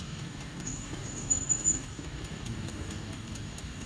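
Steady low rumble of outdoor background noise, of the kind passing traffic makes, with a thin high tone heard for about a second near the start.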